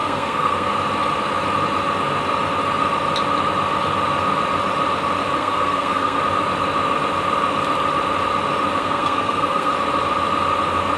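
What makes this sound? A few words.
machine hum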